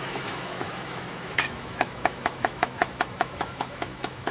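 A cleaver chopping crispy roast pork on a wooden board in a quick, even run of sharp knocks, about five a second, starting about one and a half seconds in.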